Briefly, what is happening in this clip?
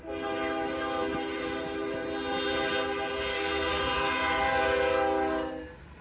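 Diesel freight locomotive's multi-chime air horn sounding for a grade crossing.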